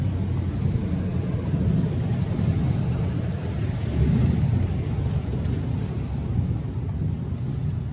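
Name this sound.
ambient noise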